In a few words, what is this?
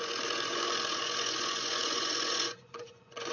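wood lathe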